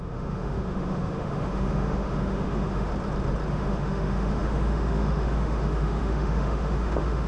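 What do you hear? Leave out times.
Vehicle engine idling with a steady low rumble.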